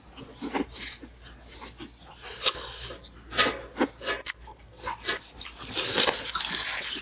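Close-up eating sounds: chewing and crunching of food, with wet mouth smacks and sharp clicks at irregular intervals. A louder, noisier stretch comes about five and a half seconds in.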